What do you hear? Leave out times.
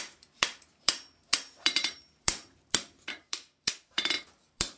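Blacksmith's hand hammer striking a red-hot steel flat bar on the anvil, knocking in the bar's corners.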